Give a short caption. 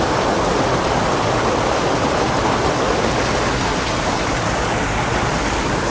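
Steady rushing of water pouring over a canal weir, an even noise with no breaks.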